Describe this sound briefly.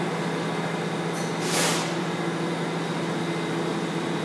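R68 subway train pulling into the station: wheels rumbling and knocking over the rail, with a thin high squeal as it slows.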